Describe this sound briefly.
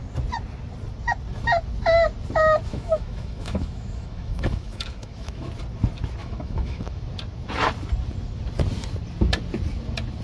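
Pit bull puppies at play.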